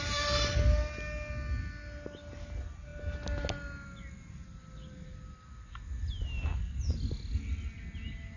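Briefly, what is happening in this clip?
Small capacitor-powered electric motor and propeller of a free-flight model plane whining.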